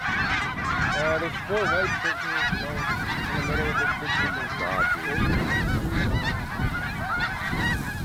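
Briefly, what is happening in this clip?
A large flock of snow geese calling overhead: a constant din of many overlapping honks, with a low rumble underneath.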